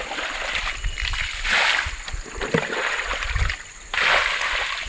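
Wet mud squelching and sloshing, coming and going in uneven spells, with a low rumble underneath.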